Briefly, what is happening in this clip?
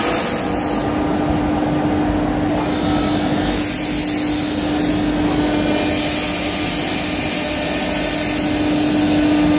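The 9 kW air-cooled HQD ATC spindle of a CNC router runs with a steady whine as the cutter mills grooves in MDF. The hiss of cutting comes and goes in stretches over a constant machine drone.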